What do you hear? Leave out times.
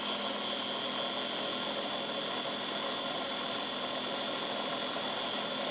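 Small electric food chopper running steadily, blending a batch of hummus, its motor giving a constant high whine.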